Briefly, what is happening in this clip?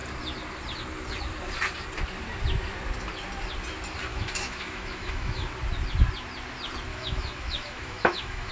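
Birds chirping over and over in short, high, falling notes, against a faint steady low hum, with a few sharp light clicks.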